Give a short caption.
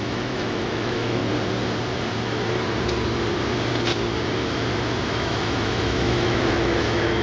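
Motorcycle on the move: steady engine and road noise that grows gradually louder.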